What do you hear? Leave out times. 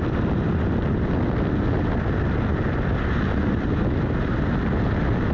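Steady rolling rush of a Kugoo G-Booster electric scooter's knobbly tyre on asphalt, mixed with wind buffeting the microphone.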